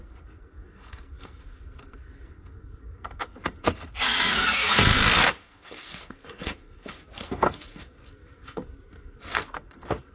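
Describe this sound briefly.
Cordless impact driver driving screws into wooden frame boards.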